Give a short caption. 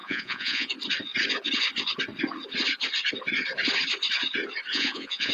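Footsteps crunching on a loose path surface: a continuous, dense, irregular scratching crunch.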